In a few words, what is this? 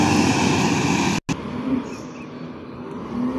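garbage truck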